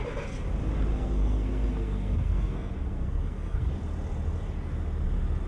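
A motor vehicle's engine running unseen nearby: a steady low rumble with a faint hum above it. A short falling sound comes right at the start.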